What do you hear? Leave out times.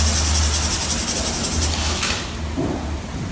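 Black felt-tip marker rubbing on paper while small dots are drawn, over a low steady hum.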